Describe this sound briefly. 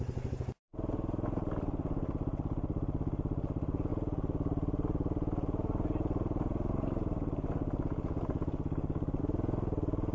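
Motorcycle engine running as the bike is ridden slowly over a rough stony dirt track, its note rising and falling a little with the throttle.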